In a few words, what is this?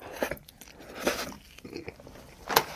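eating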